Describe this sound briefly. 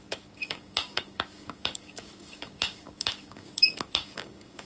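Irregular light clicks and clinks of a steel lathe spindle being handled and wiped with a cloth to remove excess engineer's blue.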